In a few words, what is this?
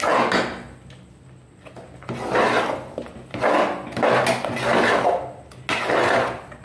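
spatula stirring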